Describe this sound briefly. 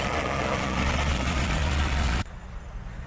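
An off-road 4x4's engine running as it drives along a muddy track.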